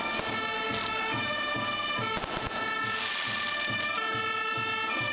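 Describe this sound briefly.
Fire engine's two-tone siren, alternating steadily between a high and a low pitch.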